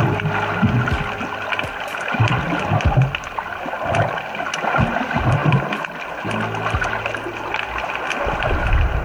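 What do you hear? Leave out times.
Underwater reef ambience heard through the camera housing: a steady crackle of sharp clicks, with low rumbling surges of water moving over the camera several times.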